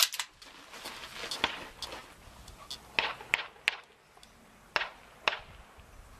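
About six short, sharp cracks and clicks, one to two seconds apart, over a quiet outdoor background.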